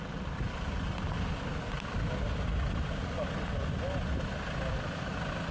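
Land Rover engine idling: a steady low rumble, with faint voices over it. It cuts off abruptly just before the end.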